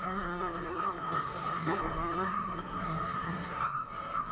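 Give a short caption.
KTM 150 SX single-cylinder two-stroke motocross engine at race pace, heard from the rider's helmet. It revs up hard again and again through the gears and drops back between climbs for braking and corners.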